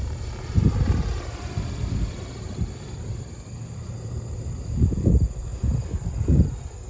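Skylark EH-1 electric RC helicopter in flight, its motor and rotor a faint whine that drifts slowly up and down in pitch. Gusts of wind buffet the microphone in low rumbles, the loudest about a second in and again around five and six seconds in.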